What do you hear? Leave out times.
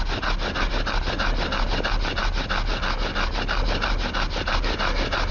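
Fire plough friction fire: a shaped stick of dead spruce rubbed rapidly back and forth along a groove in a flat spruce board, making a steady, rhythmic wooden rasping scrape stroke after stroke.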